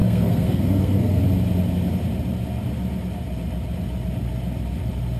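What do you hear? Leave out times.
1964 Ford Galaxie's V8 engine, under an open hood, being revved several times, its pitch rising and falling with each rev.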